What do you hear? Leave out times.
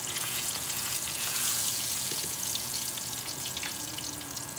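Fish pieces deep-frying in hot oil in a pan, a steady crackling sizzle. A few sharp clicks come from metal tongs against the pan as the fish is turned and lifted out.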